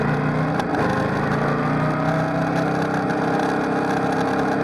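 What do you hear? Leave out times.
Motorcycle engine heard from the bike itself, running steadily at moderate revs, its pitch rising and falling with throttle and gear changes as it slows off the track into the pits.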